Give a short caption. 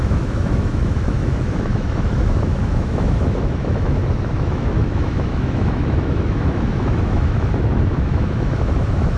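Vehicle driving at speed on a gravel road: a steady low rumble of tyres and engine, with wind buffeting the outside-mounted microphone.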